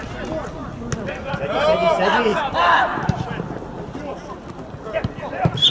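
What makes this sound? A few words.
football players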